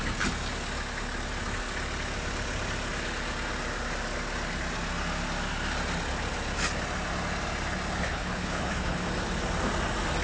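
Fiat Fiorino van's engine idling steadily with a low hum, with a couple of faint clicks.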